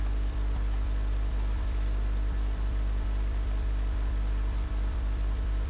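Steady electrical mains hum with its stack of overtones, a constant low buzz that does not change.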